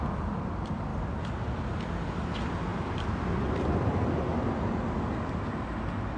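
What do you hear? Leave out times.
City street traffic.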